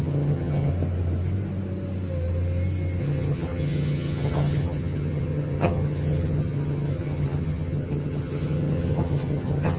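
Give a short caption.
Excavator's diesel engine running steadily under load, with a wavering hydraulic whine, as the bucket drags a steel pipe sled through deep mud. A few short clanks from time to time.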